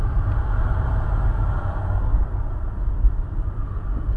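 Steady low rumble of a car being driven on a city street, heard from inside the cabin through a dashcam microphone: engine and tyre noise.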